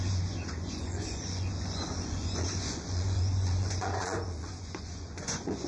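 A steady low hum, with a short burst of clatter from hands handling the wiring about four seconds in and a few small knocks about a second and a half later.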